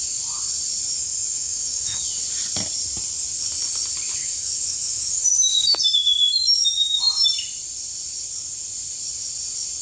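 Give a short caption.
Steady, high-pitched insect chorus, with a bird calling in three short bouts of quick falling chirps.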